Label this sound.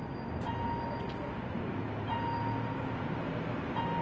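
rushing noise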